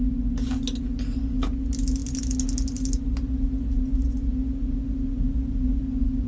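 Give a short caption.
A steady low hum throughout.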